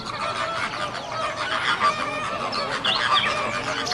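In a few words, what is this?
flamingo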